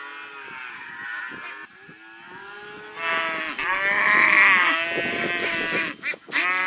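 Several cows mooing, long overlapping calls one after another, the loudest chorus about halfway through.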